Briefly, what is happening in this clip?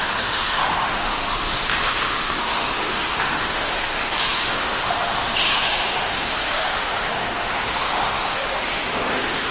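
Water drops falling in a cave: many irregular small drips over a steady wash of water noise, with a few louder single drops standing out.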